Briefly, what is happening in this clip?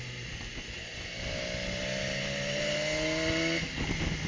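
BMW S1000XR's inline-four engine, heard from the saddle, accelerating and easing off through a series of bends: its pitch climbs in short rising runs and drops back several times. A steady rush of wind and road noise runs underneath.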